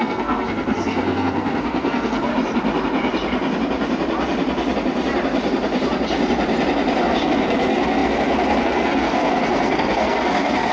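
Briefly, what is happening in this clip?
Southern Railway N15 'King Arthur' class steam locomotive 30777 Sir Lamiel approaching at speed and working hard up a gradient, a good thrash.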